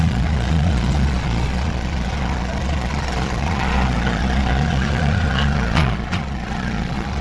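Off-road vehicle engine running at low speed, heard from inside the cab as it sets off: a steady low drone, with a couple of short knocks about five and a half seconds in.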